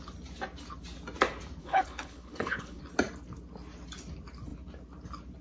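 Eating at a table: metal forks clicking and scraping against plates in several separate sharp ticks, with faint chewing.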